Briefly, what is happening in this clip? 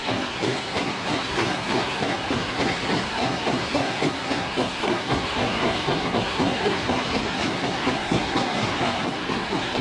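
Hunslet Austerity 0-6-0 saddle tank steam locomotive pulling a passenger train away, with a steady hiss of steam.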